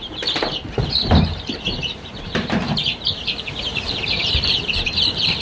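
A brooder full of baby chicks peeping constantly, many rapid overlapping high chirps. A few dull knocks sound over it, the loudest a thump about a second in.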